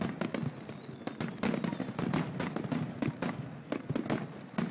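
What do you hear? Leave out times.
Aerial fireworks display.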